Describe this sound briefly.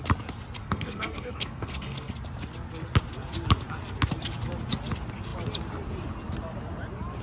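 Basketball bouncing on a painted hard court as a player dribbles.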